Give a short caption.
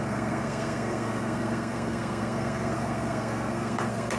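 Steady low machine hum with several evenly spaced tones.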